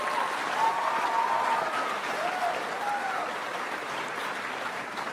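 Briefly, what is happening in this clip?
Large audience applauding in a hall.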